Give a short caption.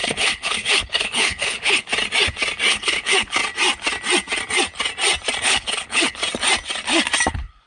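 Hand saw cutting through a dead log for firewood in fast, even back-and-forth strokes.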